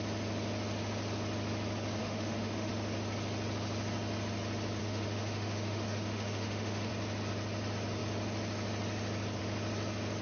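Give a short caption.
Four-stroke single-cylinder diesel engine running at a steady speed on a test rig: a constant low hum with a stack of steady tones above it, unchanging throughout.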